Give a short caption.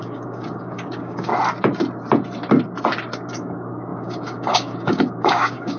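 Metal spoon knocking and scraping against a stainless-steel mixing bowl while stirring thick homemade slime, in irregular clicks and knocks.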